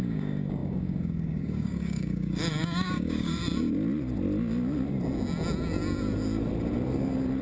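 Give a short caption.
Kawasaki KX250F four-stroke single-cylinder motocross engine under hard riding, its pitch rising and falling over and over as the rider accelerates, shifts and rolls off for corners.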